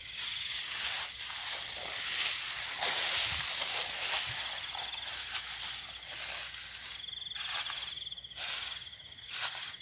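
Rice stalks and grass rustling and swishing as someone pushes through a paddy, then steady footsteps through the vegetation in the second half. An insect trills in short stretches behind it.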